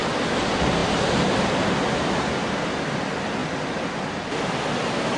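Sea surf breaking and washing over the shore, a steady rushing.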